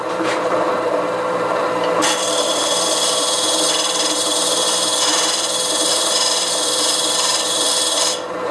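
Benchtop bandsaw motor running with the blade off, spinning the bare wheels with a steady hum. From about two seconds in until near the end, a hand tool held against the spinning lower wheel scrapes with a harsh hiss, cleaning leftover rotted tire rubber and glue out of the wheel's tire groove.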